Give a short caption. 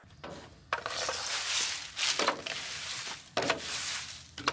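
Seized, rusted bolts on an old Harvey Frost engine crane being forced with a long breaker bar.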